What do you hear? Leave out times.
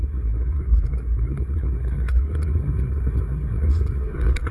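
Steady, loud wind rumble buffeting the microphone of a camera on a moving road bike.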